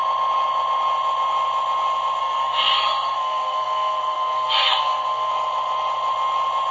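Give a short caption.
Lionel LionChief Plus GP-7 O gauge diesel locomotive, shell off, running slowly on the track.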